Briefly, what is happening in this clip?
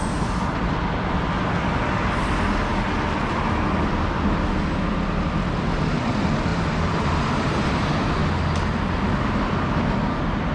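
City road traffic: a steady rumble of cars and buses.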